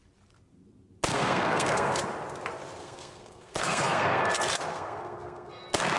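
Ithaca Model 37 12-gauge pump shotgun firing slugs: two shots about two and a half seconds apart, with a third at the very end, each followed by a long echoing tail. Steel targets ring after the hits.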